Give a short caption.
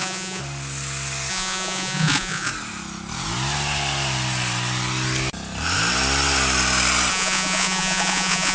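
Small gas engine of a pole saw running at high revs, easing off and revving back up several times as limbs are cut.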